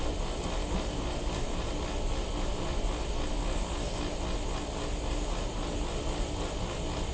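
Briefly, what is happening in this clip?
Steady low background noise with a faint continuous hum and no distinct events.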